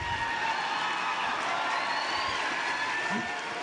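Audience applauding and cheering in a steady wash of clapping, with a few raised voices through it.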